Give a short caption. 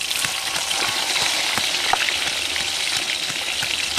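Stone pestle pounding garlic and chili in a stone mortar.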